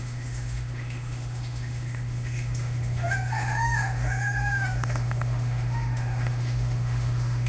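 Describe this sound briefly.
Submersible aquarium pump humming steadily, with water dripping and trickling.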